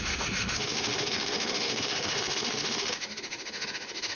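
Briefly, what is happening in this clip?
A rod saw blade in a hacksaw frame is rasping back and forth through a horn nock on a longbow tip, cutting the string groove.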